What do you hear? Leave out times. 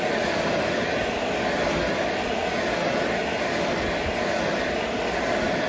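Handheld electric heat gun running steadily, its fan blowing hot air over freshly airbrushed white paint on spinner blades to dry it.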